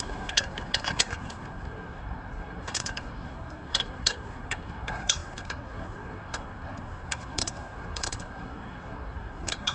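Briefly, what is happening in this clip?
Scattered metallic clicks and clinks, singly and in short clusters, from a socket, extension and ratchet being worked on water pump bolts that are being run in hand-tight.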